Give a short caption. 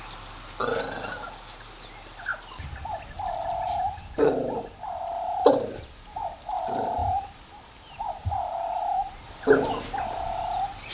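African wild dogs calling.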